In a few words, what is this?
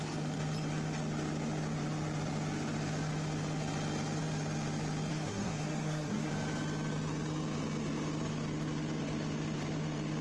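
excavator engine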